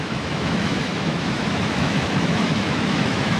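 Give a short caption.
Steady rushing outdoor wind noise on the microphone. It grows gradually louder.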